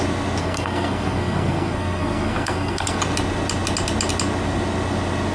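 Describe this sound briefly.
Computer keyboard being typed on: runs of key clicks with short pauses between them, over a steady low hum.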